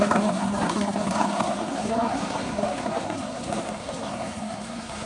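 Heavy rain falling steadily, a hiss that eases slightly toward the end.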